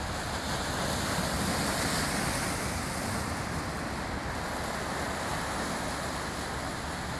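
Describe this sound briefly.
Rough sea surf breaking and washing over a rock breakwater: a continuous rushing wash that swells louder now and then as waves crash on the rocks.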